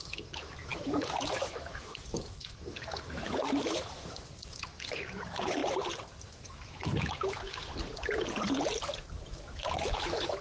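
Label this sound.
kayak paddle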